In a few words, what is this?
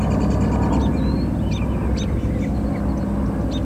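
airplane engine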